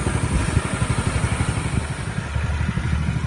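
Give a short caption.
Small engine of a motorised river raft running steadily, with wind rumbling on the microphone.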